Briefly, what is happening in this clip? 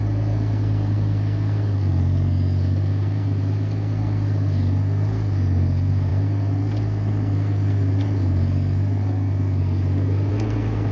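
Mini excavator's engine running steadily, a deep constant drone.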